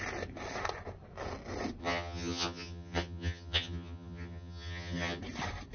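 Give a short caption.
Scissors cutting through a sheet of decorative paper: a run of quiet snips and paper rustling, broken by a couple of short pauses.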